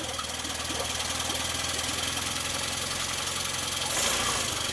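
Yamaha F15 four-stroke outboard engine catching on its electric starter and running at a steady idle. Its valve clearances have just been reset after the first cylinder's valves were found too tight, and it idles evenly with no valve tapping.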